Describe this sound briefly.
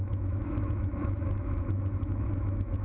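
Steady low rumble of wind buffeting the microphone and tyre-on-road noise from a camera riding along with a group of road bicycles, with faint scattered ticks.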